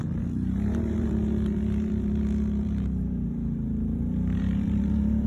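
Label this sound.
motorcycle engine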